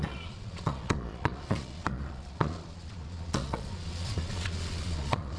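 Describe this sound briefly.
A large butcher's knife chopping goat meat on a wooden chopping block.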